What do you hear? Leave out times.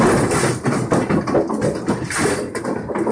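AMF 82-70 bowling pinsetter running: a loud, continuous mechanical clatter with repeated knocks and bangs as pins are carried along the distributor and dropped into the turret bins.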